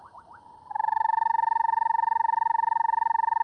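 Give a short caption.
Banded rubber frog calling up close.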